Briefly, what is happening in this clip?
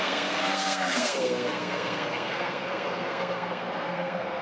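NASCAR Sprint Cup stock cars' V8 engines at racing speed passing close by.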